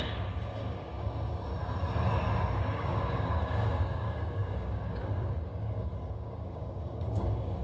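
Low steady rumble from a film trailer's soundtrack playing over a hall's loudspeakers, its higher part thinning out over the last few seconds as the trailer ends.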